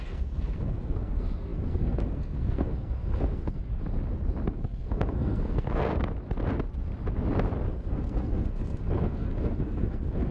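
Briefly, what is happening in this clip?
Wind rushing over a helmet-mounted GoPro's microphone during a fast mountain bike descent, with knobby tyres rolling over dry dirt and rocks. Frequent knocks and clatters come from the bike jolting over the rough trail.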